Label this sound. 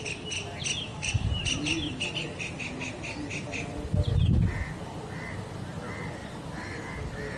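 animal chirping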